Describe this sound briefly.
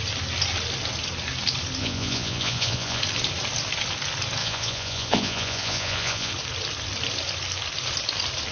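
Risoles deep-frying in hot oil in a steel wok: steady sizzling dense with fine crackles. A few sharper clicks come from the slotted metal spatula working the rolls in the pan.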